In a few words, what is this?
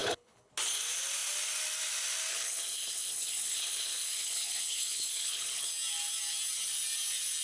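angle grinder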